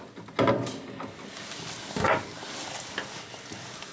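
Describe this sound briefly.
Irregular small clicks, taps and scrapes of wires being worked into a plastic terminal block by hand.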